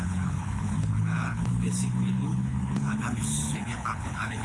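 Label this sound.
vehicle engine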